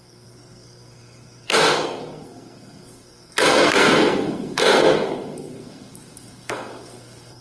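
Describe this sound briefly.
Spray foam insulation on a metal Quonset hut roof popping and cracking as it contracts and pulls away from the metal, leaving a gap.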